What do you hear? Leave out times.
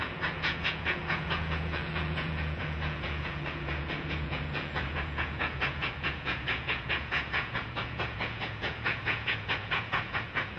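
Steam locomotive 3801, a streamlined 4-6-2 Pacific, hauling a passenger train with its exhaust beating in a steady, rapid rhythm over a hiss of steam.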